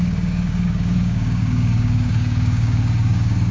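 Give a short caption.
BMW R1250 GS Adventure's 1254 cc boxer twin idling steadily in neutral, a low even engine note with no revving.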